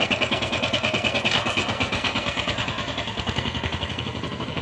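Two-wheel power tiller's single-cylinder diesel engine running under way, a rapid, even chugging of firing strokes, growing a little fainter toward the end as it drives off.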